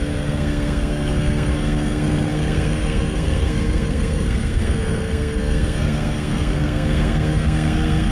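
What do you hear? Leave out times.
A 1966 Lambretta SX 225 scooter's single-cylinder two-stroke engine running on the move, over wind and road noise.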